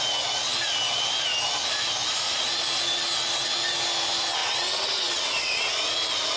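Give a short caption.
Angle grinder with a wire wheel scrubbing rust off a cast iron faceplate, its motor whine dipping and wavering as it is pressed into the work. After a short pause, a compressed-air blow gun hisses steadily to blow off the dust, with one brief break.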